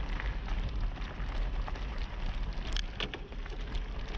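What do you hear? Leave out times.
Tyres rolling fast over a loose gravel track.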